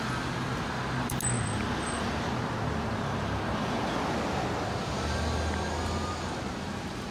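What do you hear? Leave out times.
Street ambience of distant road traffic: a steady low hum of cars.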